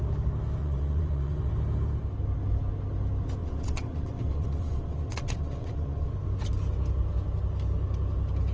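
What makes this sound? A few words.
bus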